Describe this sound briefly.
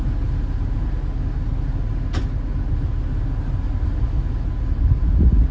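Motor cruiser's engine running steadily underway, a low rumble.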